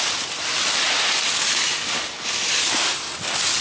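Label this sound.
footsteps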